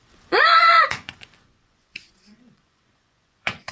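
A child's high-pitched voiced cry, held for about half a second and falling away at the end, followed by several light clicks and taps of plastic toy figures on the carpet, the last few just before the end as the figures tumble.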